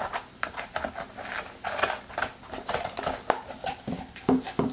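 Serrated core spoon cutting and scraping the seeds and membrane out of a green pepper: a run of short, irregular clicks and scrapes.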